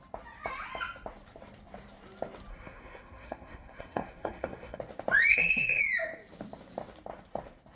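Spatula knocking and scraping against a plastic mixing bowl while stirring pancake batter, a run of irregular soft taps. About five seconds in, a loud high-pitched call lasting about a second rises and then falls in pitch.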